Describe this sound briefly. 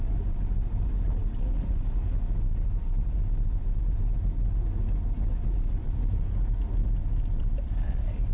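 A moving vehicle: a loud, steady low rumble with a noisy haze over it.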